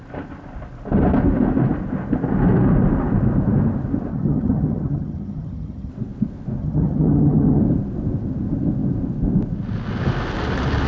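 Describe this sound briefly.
Thunder heard from inside a car.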